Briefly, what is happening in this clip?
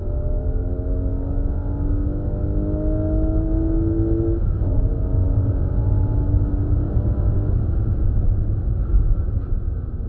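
Porsche Boxster race car's flat-six engine heard from inside the cabin, revving up hard under acceleration.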